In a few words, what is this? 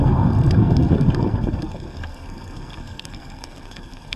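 scuba bubbles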